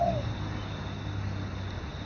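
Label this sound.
dove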